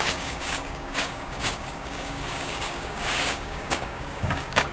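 Plastic packaging being handled, a clear plastic bag and a courier mailer rustling and crinkling in irregular short bursts.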